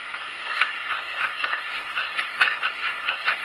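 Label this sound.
nut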